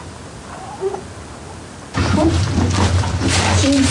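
Wood-shaving bedding rustling and crackling as a goat doe and her newborn kids shift in it. It starts suddenly about halfway through, after a quiet first half.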